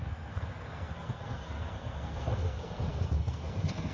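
Snowplow truck's diesel engine rumbling as the truck drives past close by, growing louder about three seconds in as it passes.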